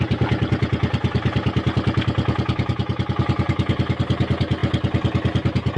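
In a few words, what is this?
boat engine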